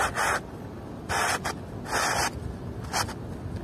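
Short scraping rubs, several in a row, each lasting up to about half a second, from the bow saw blade and its fittings being handled and worked by hand.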